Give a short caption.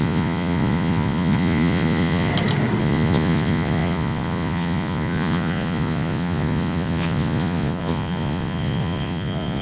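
Outdoor ambience: a low, motor-like rumble that slowly fades, under a steady high insect drone, with a few faint clicks.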